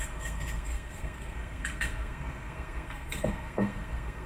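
Several light clinks and taps of small ceramic dishes and chopsticks against a ceramic mixing bowl as seasonings are tipped onto sliced beef, scattered irregularly over a steady low hum.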